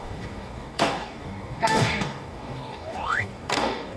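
Plastic water bottle tossed up and knocking against the wall and ledge as it hits and falls: three sharp knocks, the middle one loudest.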